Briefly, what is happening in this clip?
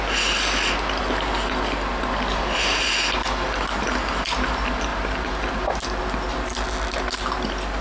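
Close-up chewing of a mouthful of chicken wrap with the mouth closed: soft wet smacks and small clicks.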